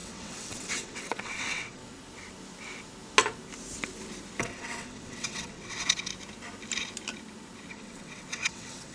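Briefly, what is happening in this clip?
Hands handling a computer motherboard: scattered light clicks, taps and scrapes.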